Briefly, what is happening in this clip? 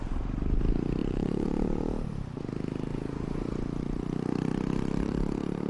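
Emergency vehicle sirens in three cut-together passes. First comes a low pulsing sound under traffic noise.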